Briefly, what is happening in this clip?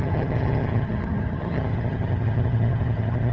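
Honda CBR600RR sport bike's inline-four engine running at a steady cruise, its note slowly rising and dropping briefly a few times as the throttle changes, with steady wind noise throughout.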